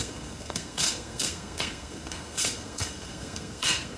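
Lenormand card deck being shuffled by hand, packets of cards slapping down from one hand onto the other: about ten short, faint, irregular card slaps, the loudest about a second in and near four seconds.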